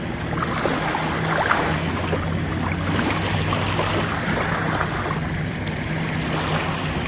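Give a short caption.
Small ripples lapping gently in shallow lake water at the shore, with many soft little splashes and a low steady hum underneath.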